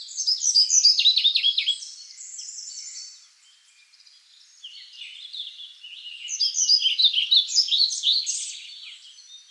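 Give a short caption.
Songbirds singing.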